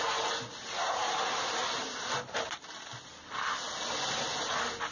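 Sawdust being brushed by hand across a metal saw table: two long brushing stretches with a pair of light knocks between them about two and a half seconds in. The saw itself is not running.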